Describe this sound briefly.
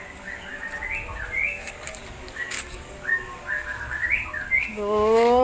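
Small birds chirping in short repeated notes.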